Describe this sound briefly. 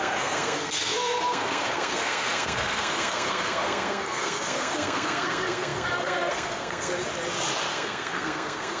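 Ice hockey game sound in an indoor rink: spectators' voices and shouts over skate scrapes, with a few sharp knocks of sticks, puck and boards.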